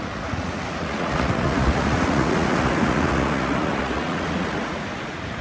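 Sea surf washing onto a sandy beach: the noise of the waves swells about one and a half seconds in and eases off again near the end, with wind buffeting the microphone underneath.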